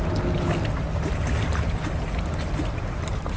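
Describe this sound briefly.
Wind and water lapping around a small fishing boat.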